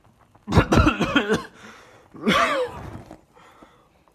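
A man's voice making two short wordless vocal sounds, about a second in and again near the middle; the second slides up and then down in pitch.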